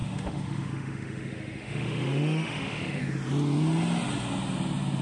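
GAZ-66 truck's engine working under load in mud, revving up twice, about two seconds in and again near four seconds.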